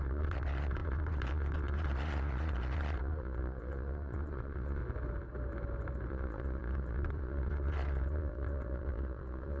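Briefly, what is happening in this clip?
Side-by-side UTV engine running at trail speed under a heavy low rumble, its note rising and falling with the throttle over rough dirt trail.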